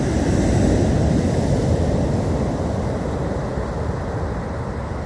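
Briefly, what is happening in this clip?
Storm surf breaking and washing up the shore.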